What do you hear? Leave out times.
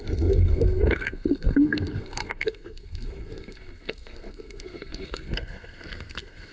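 Seawater sloshing and gurgling around a GoPro held at the waterline as it dips in and out of the surface, with irregular splashes and low bumps.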